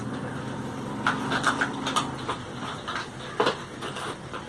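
Carrom strikers and cardboard packaging being handled: a sharp click at the start, then scattered light clicks and taps, over a low steady hum.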